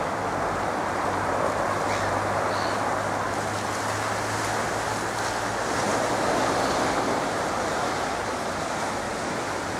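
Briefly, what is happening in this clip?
Distant Gippsland GA8 Airvan's single piston engine and propeller at high power for takeoff, a steady rushing drone mixed with wind on the microphone.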